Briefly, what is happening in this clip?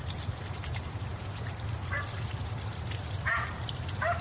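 A pack of coyotes howling and yipping: several wavering howls overlap in four bouts with pauses between, mixed with short sharp yips.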